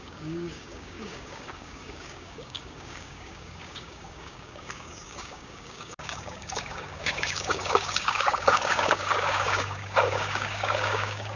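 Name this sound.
wading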